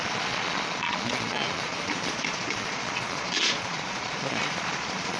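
Scattered metal clinks and knocks of parts and tools being handled while a heavy truck clutch pressure plate is fitted, about half a dozen in all, the loudest a double knock about three and a half seconds in, over a steady background hiss.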